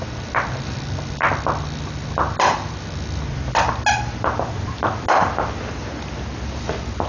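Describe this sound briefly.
Squeaker inside a plush toy squirrel squeaking as a Shiba Inu bites and tugs it out of a plush tree-trunk toy: a string of short squeaks.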